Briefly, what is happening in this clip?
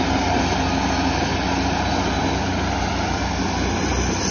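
Cat 349D hydraulic excavator's diesel engine running steadily under load among other heavy diesel quarry machines.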